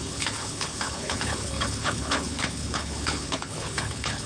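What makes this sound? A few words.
spatula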